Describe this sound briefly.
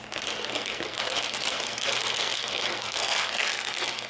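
Plastic jelly bean bag crinkling in the hands as it is opened and handled: an irregular run of fine, quiet crackles.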